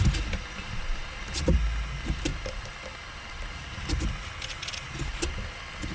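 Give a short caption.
Irregular clinks, taps and knocks of steel fixture pieces, bolts and a clamp being handled against a lathe bed section on a steel workbench, with a few duller thumps as the heavy assembly is moved and set down.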